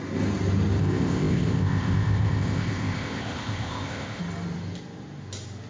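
A low rumble that builds about half a second in, holds for a few seconds and fades away by about five seconds in.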